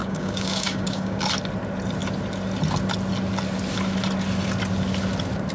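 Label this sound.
drinking and chewing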